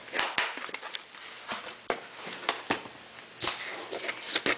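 Cardboard box being handled and set down on a wooden table: a string of knocks and clicks with a few short rustles and scuffs.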